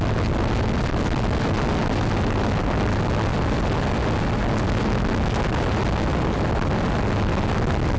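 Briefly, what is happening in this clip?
Cheerson CX-20 quadcopter's motors and propellers buzzing steadily in flight, heard loud and close through the aircraft's own camera microphone, with a low hum under a rushing wash of prop and wind noise.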